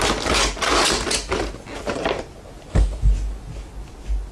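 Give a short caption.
Clear plastic packaging crinkling and crackling as it is handled and folded, a rapid run of small crackles.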